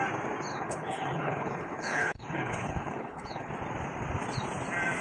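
A bird calling about four times in short separate calls, over a steady outdoor hiss.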